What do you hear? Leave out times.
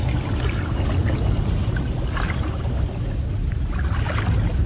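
Wind rumbling on the microphone, with scattered splashes and drips of water as a cast net is handled while wading.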